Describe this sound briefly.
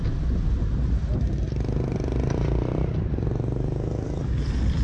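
Car driving slowly along a rough street: a steady rumble of engine and road noise.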